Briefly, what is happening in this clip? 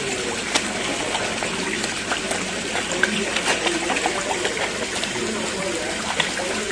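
Water splashing and sloshing as a crowd of ornamental fish thrash at the surface around a hand in the water.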